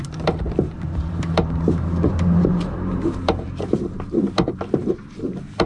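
Small 1/4-inch drive ratchet with a 7 mm socket clicking irregularly, a few clicks a second, as it works a hose clamp loose on the fuel transfer pump fitting. A low steady hum sits underneath, fading in the second half.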